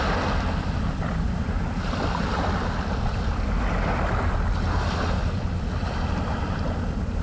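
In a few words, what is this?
ocean waves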